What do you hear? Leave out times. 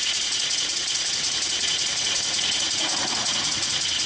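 Stuart Models Victoria horizontal mill engine, a model steam engine, running steadily with a rapid, even beat of its moving parts.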